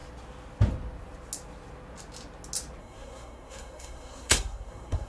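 Scattered clicks and soft knocks from gloved hands handling trading cards and a clear plastic card holder on a table. The loudest knocks come about half a second in and again near the end.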